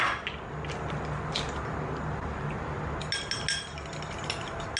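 Eggs being whisked with a metal fork in a small glass bowl: a sharp knock near the start, then the fork clinking against the glass in a quick run of taps about three seconds in and once more near the end.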